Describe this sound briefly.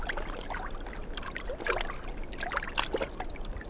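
Small waves lapping and splashing against rocks at a lake's edge, in irregular little splashes.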